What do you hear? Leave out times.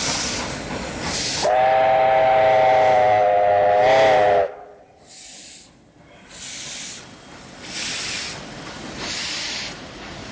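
Double-headed Victorian Railways R class 4-6-4 steam locomotives working slowly, with a steady rhythm of exhaust chuffs.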